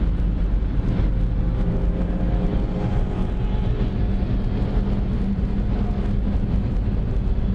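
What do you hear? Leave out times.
Seat Leon Cupra's engine heard from inside the cabin while driven hard, its pitch rising and falling with throttle and gear changes over a constant low rumble of road and tyre noise.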